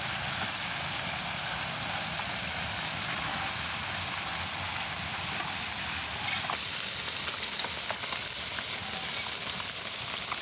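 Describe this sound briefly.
Marinated snakehead murrel fish slices frying in sesame oil on a wide flat pan: a steady, loud sizzle, with light scrapes of the utensils as pieces are turned.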